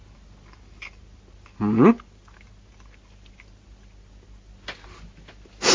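A person chewing a bite of cold-smoked Emmentaler cheese, with small quiet clicks of chewing. About two seconds in comes a short rising 'mm' hum, and near the end a short burst of noise.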